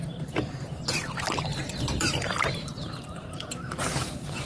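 Curry of jackfruit and goat fat simmering in a wide metal pan over a charcoal fire: scattered small bubbling pops and drips.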